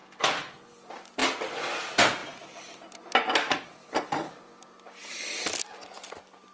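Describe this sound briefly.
Cookware clattering and scraping as pans are pulled from the drawer under the oven and a cast-iron griddle is set down on a glass-top electric stove.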